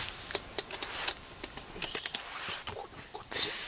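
A large metal cooking pot being handled over a wood fire: several sharp clanks of its lid and body. A louder steady hiss starts suddenly about three and a half seconds in, as the steaming pot is lifted.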